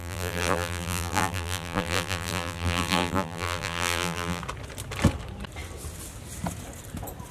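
Plastic sausage packaging crinkling and tearing as hands pull it open, with dense crackling for about five seconds. It then thins out to a few light knocks as a knife cuts on the wooden cutting board.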